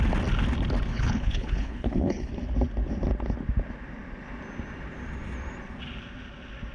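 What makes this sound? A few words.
wind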